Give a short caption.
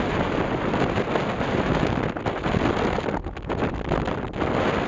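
Wind rushing and buffeting on the microphone of a camera riding on a moving vehicle.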